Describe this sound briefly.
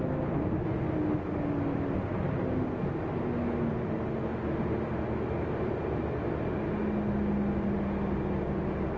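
Inside the cabin of a Renault PR112 city bus on the move: engine and drivetrain running over steady road and tyre noise.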